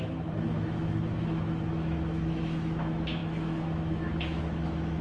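Hands mixing a peanut and gram-flour pakodi mixture in a large perforated aluminium bowl, giving a few short scraping rustles over a steady machine hum.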